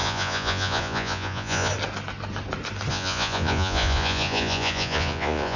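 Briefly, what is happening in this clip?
Alaskan malamute mouthing and chewing a fabric toy fish: soft, irregular clicks and rustles over a faint steady low hum.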